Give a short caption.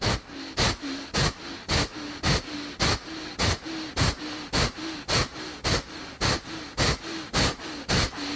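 Kapalabhati yoga breathing.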